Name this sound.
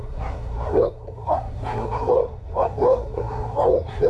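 dog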